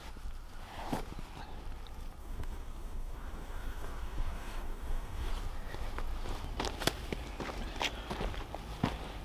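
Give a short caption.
Footsteps scuffing and crunching on dry dirt and grass, with irregular rustles and clicks from someone moving around and crouching, over a low wind rumble on the microphone.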